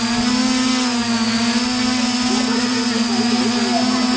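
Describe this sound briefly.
Quadcopter drone's motors and propellers running, heard from the drone's own camera: a steady hum with a thin high whine above it, the pitch wavering slightly as it descends.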